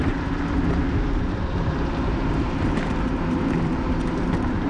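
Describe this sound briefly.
Apollo Explore electric scooter riding along a city street, heard from a camera on its handlebars: steady road and wind rumble with a motor whine that slowly rises and falls in pitch with speed, and a few sharp knocks from bumps.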